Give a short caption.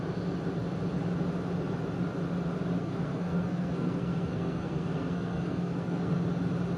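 Running noise heard inside the upper-deck cabin of an E4 series Max double-decker Shinkansen in motion.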